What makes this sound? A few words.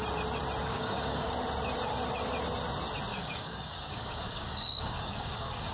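insect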